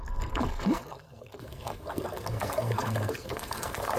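Water splashing and trickling in small irregular splashes as a hooked fish thrashes at the surface beside a boat.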